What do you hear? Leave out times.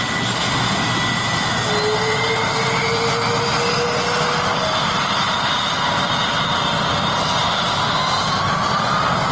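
Boeing 747-400 freighter's four jet engines at takeoff thrust during the takeoff roll.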